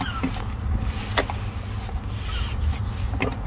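A few light, scattered clicks and taps as the wiring loom and its plastic connector are handled inside the light bar's aluminium housing, over a low steady rumble.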